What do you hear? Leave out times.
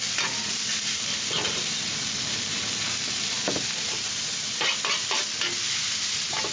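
Bean sprouts and greens sizzling in oil on a wide flat frying pan while being stir-fried. A metal spatula scrapes and clicks against the pan at irregular intervals over a steady sizzle.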